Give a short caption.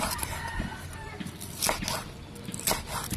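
Large kitchen knife chopping green chilies and slicing a bell pepper on a wooden chopping board.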